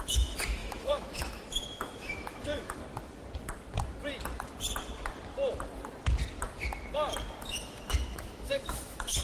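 Table tennis rally: the ball clicking sharply off the paddles and the table several times a second, with short squeaks of shoes on the court floor in between.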